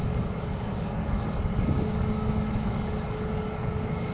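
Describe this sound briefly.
Atlas 160W wheeled excavator's diesel engine running steadily under hydraulic load as the arm curls in and the upper structure slews.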